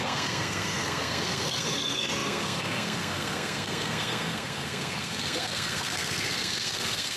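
Motorcycle engines running in a slow-moving bike rally, mixed with the talk and calls of many men's voices; the noise swells a little near the end.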